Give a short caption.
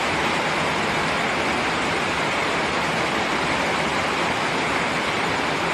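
Steady rain: an even, unbroken hiss of falling water with no single drops or pauses standing out.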